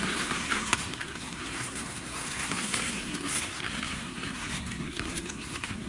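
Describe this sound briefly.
Rustling and scattered small crackles of hands pulling onions from the soil and handling their leaves.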